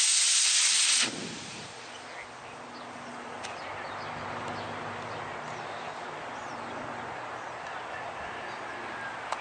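Model rocket motor burning with a loud, steady hiss that cuts off sharply about a second in as the motor burns out. After that, only a faint steady rush of wind.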